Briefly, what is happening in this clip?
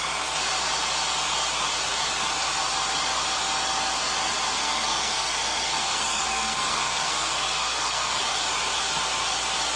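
Handheld hair dryer running steadily, blowing on wet chalk paste through a silk-screen transfer to dry it. A faint steady whine rides over the even rush of air.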